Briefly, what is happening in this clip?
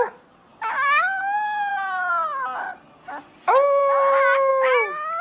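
Husky puppy howling.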